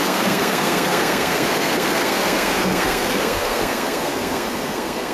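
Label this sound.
rapids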